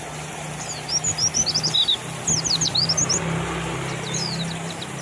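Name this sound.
white-eye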